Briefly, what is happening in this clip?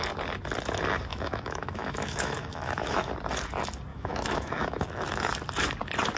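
White Nike Air Force 1 Mid sneakers stepping on and grinding mashed bananas on concrete: uneven squishing and scuffing of the rubber soles on fruit and pavement.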